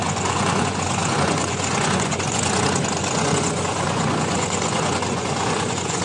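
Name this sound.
race car engine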